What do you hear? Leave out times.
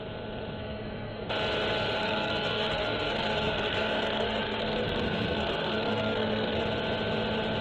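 Electric motor and propeller of a Versa RC flying wing, heard from a camera on the plane, running at a steady pitch with air rushing past.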